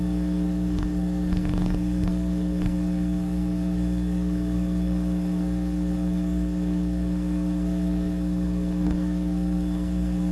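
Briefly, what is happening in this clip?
Steady low electrical hum with several overtones, and faint scattered clicks of static.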